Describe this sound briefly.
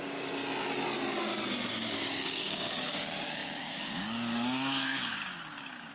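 MPX light propeller aircraft flying past.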